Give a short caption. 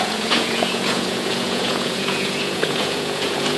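Fire crackling and popping in a homemade hobo stove cut from an oil canister, with a pot of water boiling hard on top, over a steady low hum. Birds chirp now and then.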